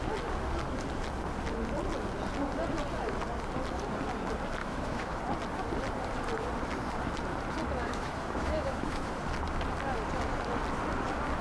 Rijeka, Croatia, Sub-zero SOund Walking - Sub-zero SOund Walking
January 2017